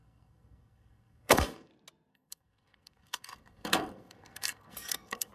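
A single sharp rifle shot from a 5.56 NATO carbine firing M193 55-grain full metal jacket ball, about a second in. A couple of seconds later comes a scatter of clicks and knocks.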